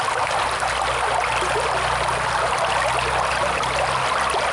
中路坑溪, 桃米里 - Stream and bird sound
Stream and bird sound
Zoom H2n MS+XY